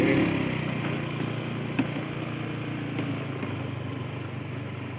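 Motorcycle engine running at a steady low speed, loudest about half a second in and easing off slowly, with one sharp click about two seconds in.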